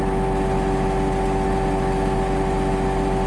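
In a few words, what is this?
truck engine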